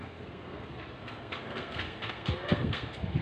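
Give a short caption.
Busy market background noise.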